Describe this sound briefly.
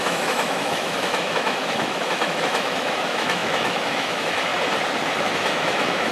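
A freight train running past at speed, its wagons' wheels clattering over the rail joints.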